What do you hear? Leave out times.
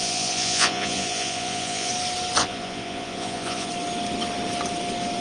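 Shark Navigator upright vacuum cleaner running steadily with a constant high-pitched motor whine.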